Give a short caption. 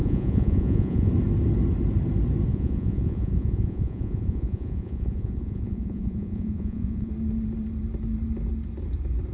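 Airliner cabin during the landing rollout: a loud rumble from the engines and the wheels on the runway, fading gradually as the plane slows.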